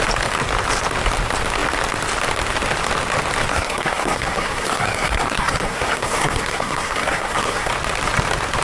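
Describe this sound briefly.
Light rain falling on an umbrella, a dense run of small drop ticks.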